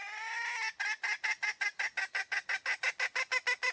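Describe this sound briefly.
Female red junglefowl calling.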